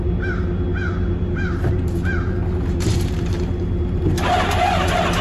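Birds calling: four short, clear, evenly spaced calls, then a quick run of harsh, rapid calls in the last two seconds, over a steady low hum.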